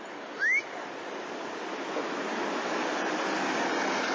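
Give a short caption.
City street traffic.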